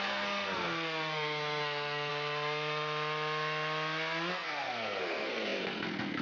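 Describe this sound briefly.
Stihl chainsaw cutting a log at full throttle.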